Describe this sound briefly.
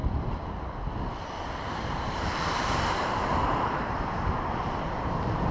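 Wind buffeting an action camera's microphone on a moving bicycle, a constant low rumble.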